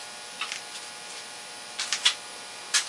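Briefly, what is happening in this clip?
Light, irregular clicks and knocks of small objects being shifted about while someone hunts for a can of contact cleaner.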